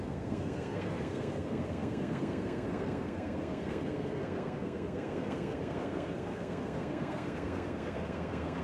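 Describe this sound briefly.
Freight cars of a mixed freight train, mostly covered hoppers, rolling past close by: a steady, loud rumble of steel wheels on rail, with faint repeated clicks as the wheels pass over the rail joints.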